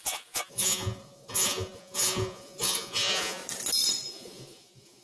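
Brass threaded fittings being screwed together by hand on a propane tank valve: a run of quick small metal clicks, then several short scraping rasps of the threads, which stop about four and a half seconds in.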